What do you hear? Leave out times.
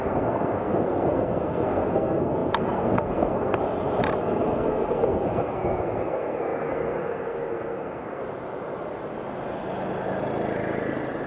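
Steady rush of wind and road noise from riding an electric scooter through city traffic, with a few short clicks along the way.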